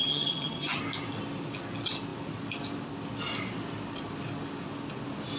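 Close-miked chewing and mouth sounds of someone eating, with a crisp bite into a raw green chilli about half a second in and a few smaller clicks after it.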